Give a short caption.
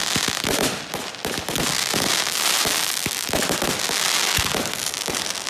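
Fireworks display: aerial shells bursting one after another.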